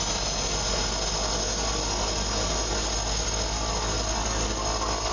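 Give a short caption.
DHC-6 Twin Otter's Pratt & Whitney Canada PT6A turboprop engine noise heard from inside the cockpit, running steadily after start: a high turbine whine over a constant low drone.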